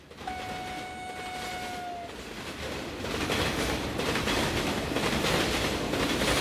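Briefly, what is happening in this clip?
A passenger train.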